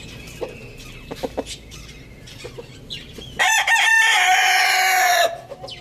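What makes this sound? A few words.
rooster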